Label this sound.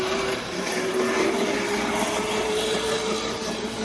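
motorbike engine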